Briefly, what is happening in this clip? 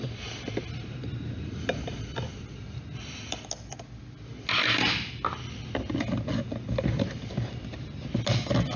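Handling sounds on a bench: small clicks and scrapes of metal tweezers against a plastic jar, lids and glass.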